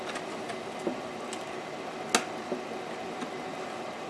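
Thin vacuum-formed plastic sheet crinkling and clicking in the hands as it is flexed around the 3D-printed buck stuck inside it, with one sharper click about halfway through, over a steady background hum.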